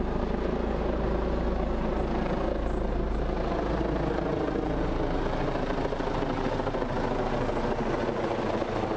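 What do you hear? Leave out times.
Police helicopter flying low overhead as it comes in to land, its rotor and turbine sound loud and steady.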